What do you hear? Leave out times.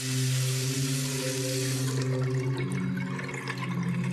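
Bathroom tap left running into the sink during tooth-brushing.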